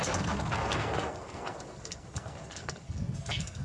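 Wind buffeting the microphone, heaviest in the first second or so, over light rustling and a few ticks from a rope halyard being threaded through deck fittings.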